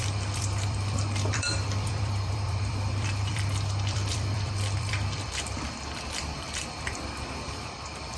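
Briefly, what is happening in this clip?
Hands pressing and patting a wet grated-potato coating onto a chicken skewer: faint soft squishing and rustling with small ticks.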